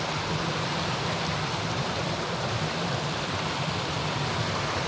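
Steady rush of a small mountain stream running over rocks.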